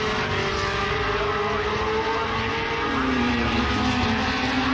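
Historic Formula 1 cars with Cosworth DFV V8 engines racing past at speed, several engines running at once. Their notes shift in pitch as the cars pass and change gear, with a fresh note rising about three seconds in.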